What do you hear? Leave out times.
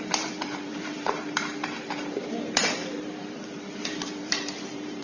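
Scattered sharp metallic clicks and clinks of metal tools and fan parts being handled on a workbench.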